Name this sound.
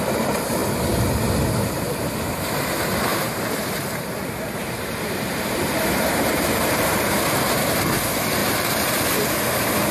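ocean waves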